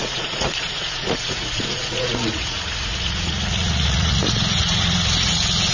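Chicken curry sizzling and hissing in an uncovered metal wok over a low rumble; the sizzle grows louder from about three and a half seconds in.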